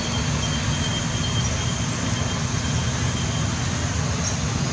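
Steady low rumble of outdoor background noise, the kind that wind or distant traffic makes on a camera microphone, with no monkey calls standing out.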